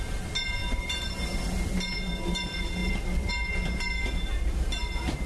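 Disneyland Railroad steam train moving through the station: a steady low rumble from the locomotive and its passenger cars, with metallic ringing struck again and again, about once or twice a second.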